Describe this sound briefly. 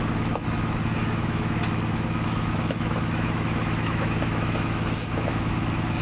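Diesel engine of a HOWO 10-wheeler dump truck idling steadily, an even low drone.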